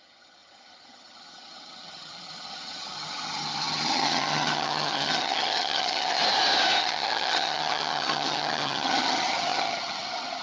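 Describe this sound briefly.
Yellow-and-blue NS passenger train running through the station without stopping.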